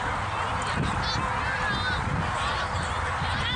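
Wind rumbling on the microphone, with faint distant shouts and calls scattered through it.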